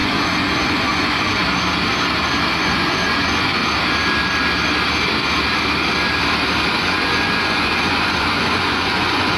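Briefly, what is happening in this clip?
Amtrak ACS-64 electric locomotive and its train standing at the platform, the locomotive's equipment giving a steady, even hum and hiss.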